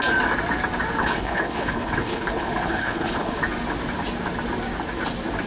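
Low murmur of distant voices from a gathered crowd, with light ticks about once a second.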